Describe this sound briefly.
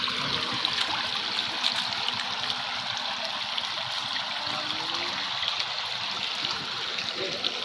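Fiberglass Buddha garden fountain running, with water trickling and splashing steadily into its pool.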